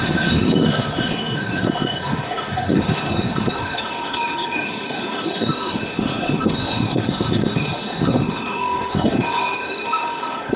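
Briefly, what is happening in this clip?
Bells on a herd of goats ringing together at several pitches at once.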